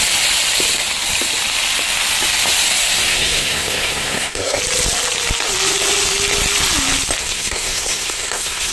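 Sliced onions sizzling in hot oil in a kadhai, loudest as they hit the oil at the start and then settling to a steady hiss. Through the second half a metal spoon stirring them scrapes and clicks against the pan.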